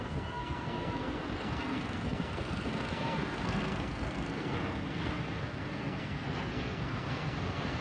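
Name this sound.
airliner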